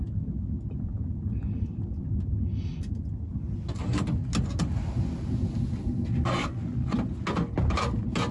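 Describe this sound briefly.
Scattered knocks and handling of firewood.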